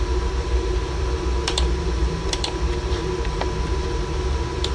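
Computer mouse button double-clicked three times, each a quick pair of sharp clicks, over a faint steady low hum.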